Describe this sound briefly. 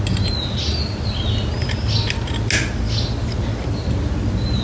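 Small metal pistol parts clicking as they are handled during disassembly.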